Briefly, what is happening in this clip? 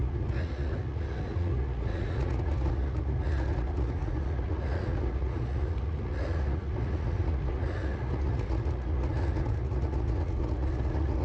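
Steady wind rumble and tyre noise picked up by an action camera on a road bike climbing on tarmac.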